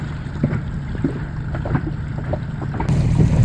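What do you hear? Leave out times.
A boat motor runs steadily as a low drone.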